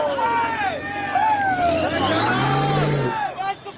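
Car doing a burnout: tyres squealing in long wavering tones, with the engine revving up and holding high for about a second and a half past the halfway point. A crowd shouts around it.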